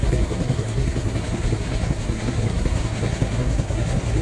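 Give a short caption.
Helicopter in steady cruise heard from on board: a loud, unchanging drone of rotor and engine with a constant whine running through it.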